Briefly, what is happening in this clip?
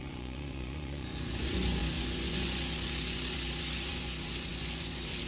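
Handheld 1500 W fiber laser welder laying a wire-fed bead on a steel corner joint.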